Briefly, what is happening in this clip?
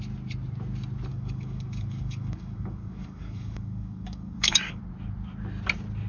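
Hand tools working the bolts out of a Land Cruiser HJ61 water pump housing: irregular metallic clicks and clinks of wrench and bolts, over a steady low hum.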